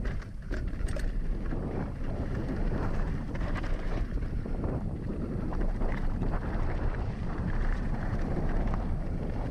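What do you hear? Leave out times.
Wind buffeting the microphone over the clatter of an Upland hardtail mountain bike descending rocky ground at speed, with repeated knocks and rattles from the unsuspended rear end.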